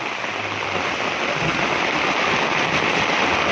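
Heavy rain falling on a sheet of standing floodwater, a steady hiss that grows slowly louder.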